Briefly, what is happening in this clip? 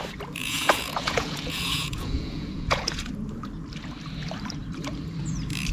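Steady low wind rumble buffeting the microphone on an open lake bank.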